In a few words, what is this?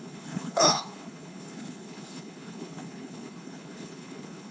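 voice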